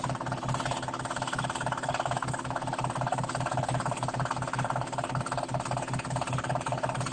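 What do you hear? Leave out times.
Scroll saw running, its fine blade stroking rapidly up and down through thin plywood as a fretwork pattern is cut.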